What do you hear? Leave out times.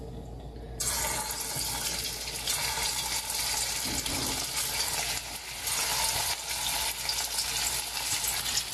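Hot oil sizzling as balls of vegetable Manchurian batter are dropped in and deep-fry.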